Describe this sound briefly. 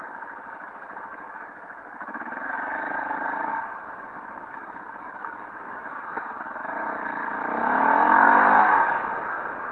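KTM 400 enduro motorcycle's single-cylinder engine.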